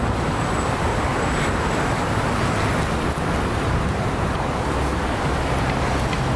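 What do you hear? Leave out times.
Steady road traffic noise: cars running on a city street.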